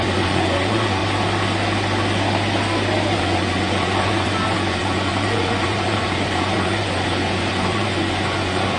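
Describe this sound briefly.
Bosch Serie 4 front-load washing machine running with a steady low hum over a rushing noise.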